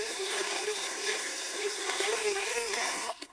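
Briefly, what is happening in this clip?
Motorized dental float grinding down a horse's uneven teeth.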